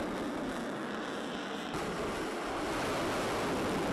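Rocket motor of a missile fired from a ground launcher: a loud, steady rushing roar with no distinct tones, shifting slightly about two seconds in.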